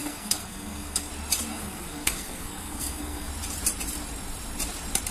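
Metal spoon stirring chicken in a stainless-steel pot, knocking and scraping against the pot's sides in irregular clinks, about ten in all, over a low steady hum.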